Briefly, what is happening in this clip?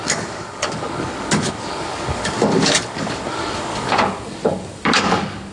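Hand tools clicking, clanking and knocking against metal fittings and lines as the plumbing and wiring are stripped from a drag car's chassis. The knocks come at irregular intervals, with short scraping and rustling between them.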